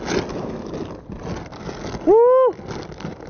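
A man calling cattle with short, loud "woo!" calls, each rising and falling in pitch, twice: about two and a half seconds in and again at the end. Before the first call there is a steady rustling and crunching of a feed sack and feed being poured into a feed bunk.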